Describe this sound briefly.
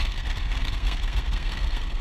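Motorcycle cruising steadily at road speed: its engine runs under constant wind rush on a helmet-mounted microphone, with no change in pace.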